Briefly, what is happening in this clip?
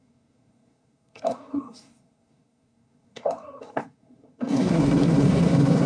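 Baby Lock Altair 2 computerized sewing machine stitching a seam on quilt fabric at a steady speed.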